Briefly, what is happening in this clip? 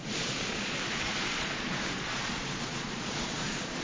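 Terry-cloth towel rubbing over wet hair: a rustling, hiss-like scrubbing that swells and eases with each pass of the hands.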